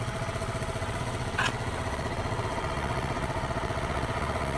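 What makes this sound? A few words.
scooter engine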